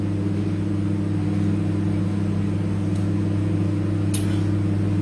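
A steady low electrical hum with overtones, as from an appliance or motor running in the room, unchanged throughout; a faint tick near the end.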